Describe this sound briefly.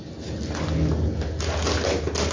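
Packaging crinkling and scraping in irregular bursts as it is cut open with scissors and pulled off a newly bought mixing bowl.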